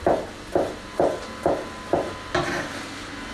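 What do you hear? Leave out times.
Kitchen knife chopping a peeled potato into small cubes on a plastic cutting board.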